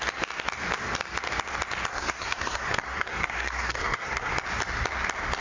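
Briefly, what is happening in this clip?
Audience applauding steadily, a dense crowd of hand claps.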